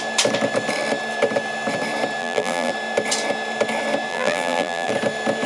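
Mortising machine running steadily as its bit cuts a mortise into a thick hardwood slab, with frequent sharp clicks and cracks of wood chips breaking away.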